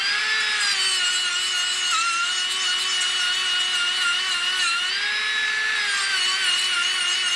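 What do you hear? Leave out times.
Handheld grinder grinding a rusty steel exhaust pipe: a steady, loud, high whine whose pitch dips and recovers each time the wheel is pressed into the metal. The metal is being ground away around a cracked weld to clean it up before a patch is welded over the hole.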